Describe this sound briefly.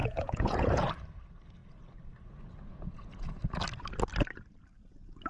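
Underwater sound through a camera's housing during a freedive: a steady low rush of water with gurgling and many short crackles and knocks scattered through it.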